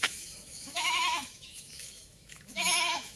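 Goats bleating: two wavering bleats about half a second each, the second about a second and a half after the first.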